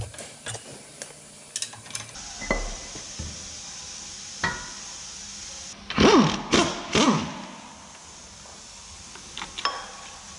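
Metal knocks and clanks of hand tools and engine parts being handled during engine teardown. The loudest clatter comes about six to seven seconds in.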